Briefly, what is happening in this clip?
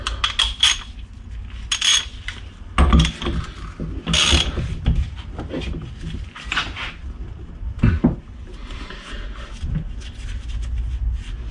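Metal tools and parts clinking and knocking on a wooden workbench while the spool valve fitting is tightened back onto a power steering pump with a wrench.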